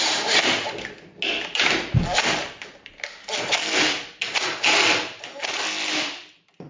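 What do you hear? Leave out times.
Makita cordless impact driver hammering in several bursts as it runs down and tightens the half-inch bolts that hold the front end bracket on a garage door opener's chain rail.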